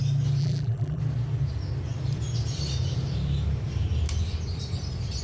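A steady low hum, with faint high chirps like birds in the background and one sharp click about three and a half seconds in.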